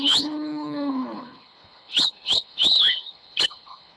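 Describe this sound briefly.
Chopi blackbird (pássaro-preto) calling loudly at close range.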